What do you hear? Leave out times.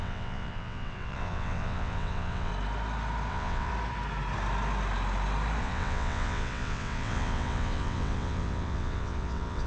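Diesel semi-truck engine running as the tractor-trailer hauls a loaded lowboy.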